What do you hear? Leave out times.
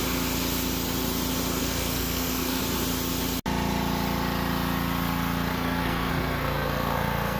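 Pressure washer running steadily: a small engine's drone under the hiss of the high-pressure water jet. The drone's tone changes abruptly a few times.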